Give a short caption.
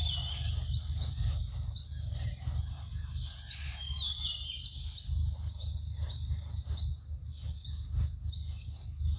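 Forest ambience.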